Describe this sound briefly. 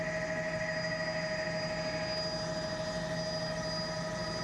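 Helicopter in steady cruising flight heard from inside the cabin: a constant engine and rotor drone with a steady high whine over it.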